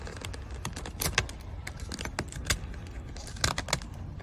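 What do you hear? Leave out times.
Utility-knife blade shaving the wood of a flat carpenter pencil by hand: irregular short scrapes and clicks as slivers are cut away.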